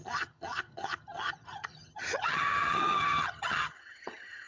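A person laughing in short bursts, then letting out a long, shrill, steady scream for about a second, starting about two seconds in.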